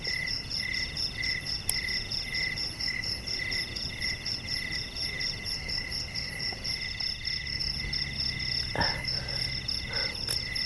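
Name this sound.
crickets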